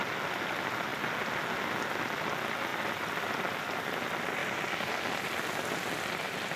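Floodwater rushing across a road, a steady, even rushing of water with no breaks.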